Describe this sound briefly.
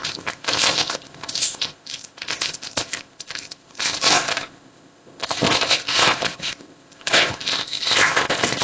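Foil trading-card pack wrappers being torn open and crinkled by hand, in irregular rustling bursts.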